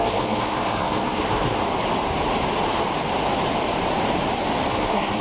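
Delaware River in flood: fast, high floodwater rushing, a steady, unbroken noise of water.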